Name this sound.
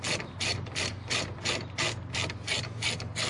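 ratchet wrench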